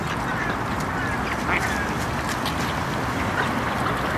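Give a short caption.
Mallard ducks quacking and calling as a flock feeds on scattered rolled oats.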